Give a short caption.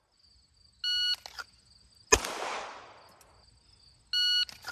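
Shot timer beeping.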